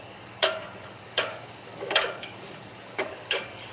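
Steel U-bolts and their U-bolt plate clinking against each other as they are fitted over a trailer axle's leaf spring: about six sharp metallic clinks, unevenly spaced, each ringing briefly.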